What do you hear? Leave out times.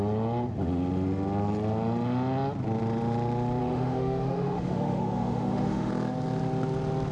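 Yamaha XJ6's inline-four engine pulling through the gears.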